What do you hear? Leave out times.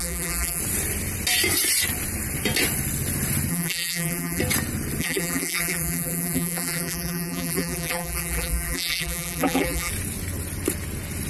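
Beef pieces sizzling in a hot metal pot while a perforated steel skimmer ladle stirs them, scraping and knocking against the pot in irregular sharp clacks.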